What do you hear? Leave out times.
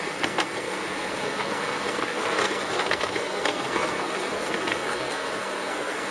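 1/8-scale live-steam model of a German Class 23 steam locomotive on 7¼-inch gauge track, running past at close range. Steam exhaust and running-gear rattle go on steadily, with many small clicks of the wheels on the rails.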